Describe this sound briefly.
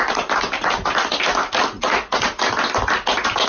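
Small group of people applauding, many quick overlapping hand claps.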